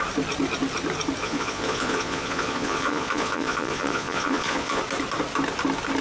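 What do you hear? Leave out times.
Small wire whisk beating runny rice-flour batter in a glass bowl to work in the oil.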